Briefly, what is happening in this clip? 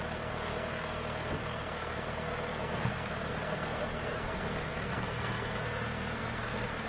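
John Deere tractor engine running steadily under load while the tipping trailer's hydraulics work.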